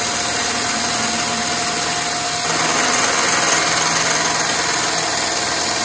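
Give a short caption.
Carbide-insert face mill (APKT inserts) cutting a flat on a heat-treated 4140 steel shaft on a Bridgeport-type mill: a steady grinding cut noise with a constant whine.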